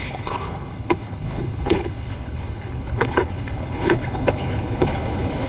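Several sharp clicks and knocks of hard parts being handled and fitted around a gear shifter, the shift boot retaining ring going over a short shifter, the loudest about three seconds in, over a low steady rumble.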